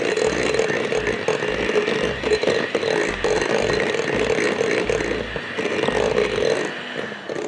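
Anex electric hand mixer running steadily, its beaters whisking cake batter of butter, sugar and eggs in a glass bowl with small knocks and scrapes against the glass. It winds down and stops near the end.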